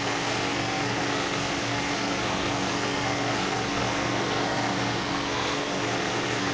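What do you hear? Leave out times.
A 1966 Ford Super Duty fire truck's engine running steadily under load, driving its fire pump at about 225 psi, with the steady hiss of the water stream from a 1-1/2 inch hose nozzle over it.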